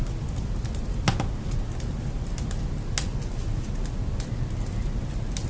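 Wood fire in a fireplace crackling, with sharp cracks at irregular intervals, the loudest about a second and a half and three seconds in, over a low steady rumble.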